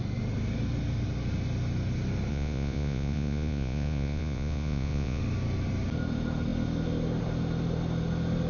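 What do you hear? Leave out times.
TGB Blade 1000 quad's V-twin engine running and pulling along a gravel track, its pitch shifting with the throttle.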